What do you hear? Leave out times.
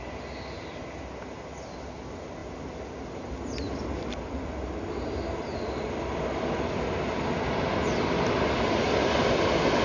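Tohoku Shinkansen bullet train passing at high speed.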